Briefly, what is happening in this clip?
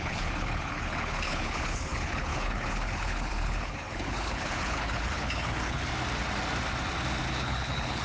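1992 Ford L8000 box truck's engine running steadily as the truck drives and maneuvers.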